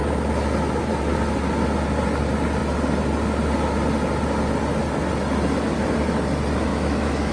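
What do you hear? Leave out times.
Bard 3-ton wall-mount heat pump running steadily in heat mode, with a constant low hum and the rush of its outdoor fan.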